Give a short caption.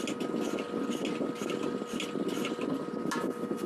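Irregular light clicks and taps from handling a metal guided knife-sharpening jig and its clamp.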